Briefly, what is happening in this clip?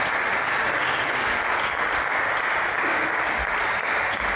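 Spectators clapping.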